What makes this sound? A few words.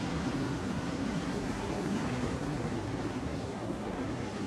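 rushing noise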